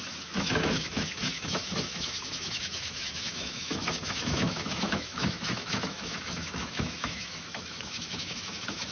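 Tap water running onto a stainless steel sink and tray while the underside of a large mud crab's shell is scrubbed by hand in quick rubbing strokes.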